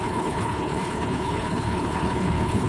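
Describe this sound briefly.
Gehl R220 skid steer loader's diesel engine running under load as the machine drives about, its pitch rising and falling.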